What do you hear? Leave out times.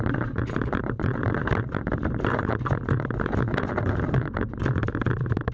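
A marlin thrashing on a small boat's fiberglass deck, making a rapid, irregular clatter of knocks and scrapes over a steady low rumble.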